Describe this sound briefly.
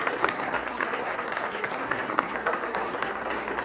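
A large audience applauding.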